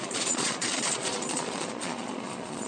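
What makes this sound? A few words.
footsteps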